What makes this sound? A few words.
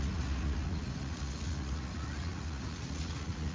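background rumble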